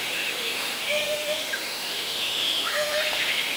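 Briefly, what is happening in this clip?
Songbirds singing and chirping in many overlapping short high notes.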